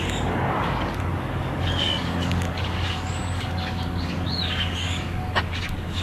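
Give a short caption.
Common grackles calling from the flock: scattered short, high chirps and squeaky notes.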